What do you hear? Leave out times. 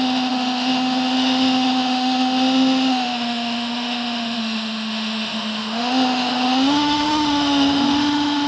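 FPV quadcopter's brushless motors and propellers whining in flight, the pitch following the throttle.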